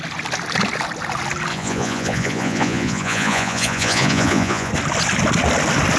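Water splashing as a hooked tarpon thrashes at the side of a small boat, loudest about four seconds in, over the steady hum of an idling outboard motor.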